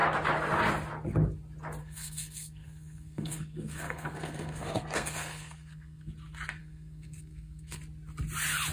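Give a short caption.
Paper and book cloth being handled on a cutting mat: several spells of rustling and rubbing as sheets are moved and laid down.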